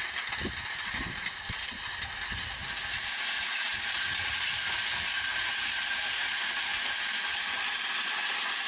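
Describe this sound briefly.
Ground-driven rotary hay rake in use, its wheels turning the raking reel: a loud, continuous, dense metallic rattling and clinking of tines and gearing, with irregular low rumbles underneath.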